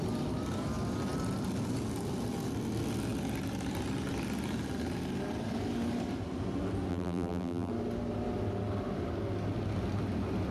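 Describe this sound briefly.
Many motorcycles riding slowly past on a city street in a group, with cars among them: a steady, loud mix of engines running, with repeated revving.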